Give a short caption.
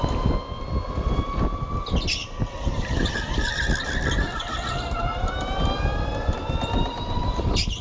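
Electric go-kart's motor whine, climbing and falling in pitch again and again as the kart speeds up on the straights and slows into corners, over a constant rumble of wind and chassis vibration.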